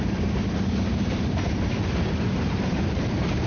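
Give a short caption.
Air horn of an EMD switcher locomotive sounding a chord in three blasts, the last one long, as the train approaches.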